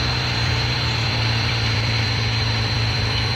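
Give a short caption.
Tractor diesel engine running at a steady, unchanging speed, with a constant thin high tone above it.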